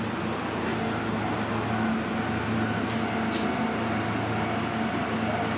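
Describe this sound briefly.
Electric commuter trains at a station platform.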